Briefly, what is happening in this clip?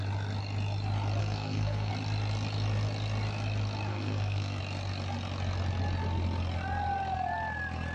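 Farmtrac 60 tractor's diesel engine running hard and steady under heavy load as it pulls a harrow through dirt.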